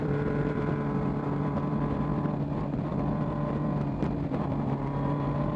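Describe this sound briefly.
Suzuki GSX-R sport bike's engine under way, its pitch repeatedly climbing and dropping as the rider works the throttle and gears through bends.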